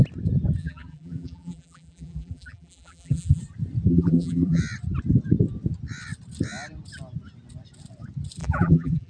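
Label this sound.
francolin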